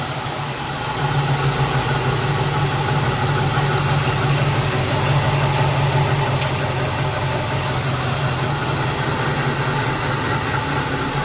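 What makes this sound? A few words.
car engine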